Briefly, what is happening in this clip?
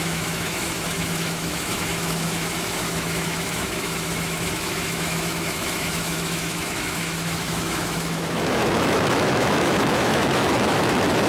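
Piston aircraft engine noise mixed with a heavy rush of wind.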